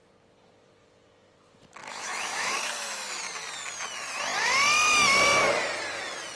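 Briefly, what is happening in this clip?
Corded electric drill boring into a polished sheet-metal lamp trough, in two runs.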